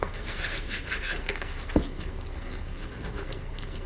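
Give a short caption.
Knife slicing raw chicken thigh on a plastic cutting board: faint scraping and tearing as the blade works through skin and meat.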